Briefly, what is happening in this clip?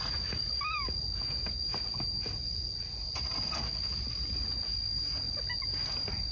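Outdoor ambience under a steady high-pitched whine.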